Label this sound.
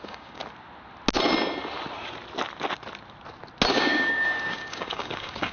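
pistol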